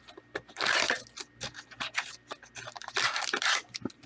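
Trading cards and their packaging being handled: two short stretches of rustling and scraping, about a second in and again around three seconds in, with small clicks and taps between them.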